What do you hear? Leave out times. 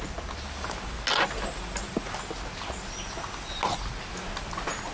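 A metal palette knife spreading whipped cream over a cake, a quiet scraping, with a handful of sharp clicks and taps scattered through as the blade knocks against the cake board.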